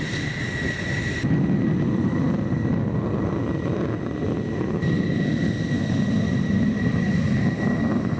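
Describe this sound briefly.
F-16 fighter jet's turbofan engine idling, a steady high-pitched whine over a rushing roar.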